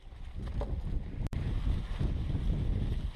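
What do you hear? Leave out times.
Wind rushing over a GoPro Hero 3's microphone together with the low rumble of a cyclocross bike riding fast over a leaf-covered dirt trail.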